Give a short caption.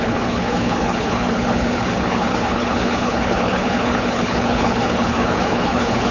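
Electric fan's motor and blades running, with a steady low hum, their speed set by a home-built TRIAC phase-control speed controller.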